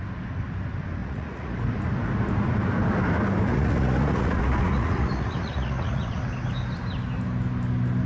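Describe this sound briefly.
Road traffic: a steady hum of cars, with several cars passing that swell and fade.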